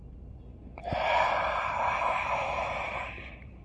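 A long, breathy exhale that starts suddenly about a second in, with a faint click at its onset, and fades away near the end.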